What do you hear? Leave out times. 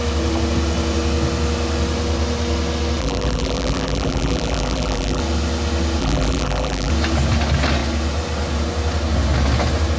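Cat 308 mini excavator's diesel engine running steadily, with a hum whose pitch shifts several times as the hydraulics work the arm and bucket.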